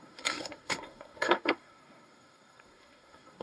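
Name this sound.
hand tools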